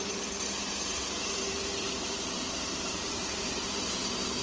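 A TimberKing 2220 portable bandsaw sawmill running steadily under load as its resharpened carbide-tipped band blade saws lengthwise through a log. The engine's hum and the blade's cutting noise stay even throughout.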